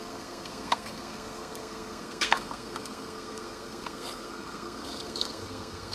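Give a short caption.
Scattered small clicks and taps of a soldering iron and long-nose pliers handling wires on a circuit board while the transformer leads are soldered in, over a steady bench hum.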